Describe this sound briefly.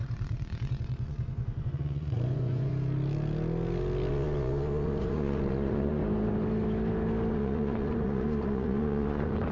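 Polaris RZR XP 4 side-by-side's engine pulling across sand.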